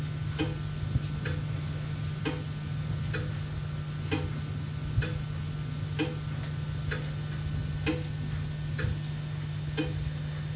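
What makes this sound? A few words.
ticking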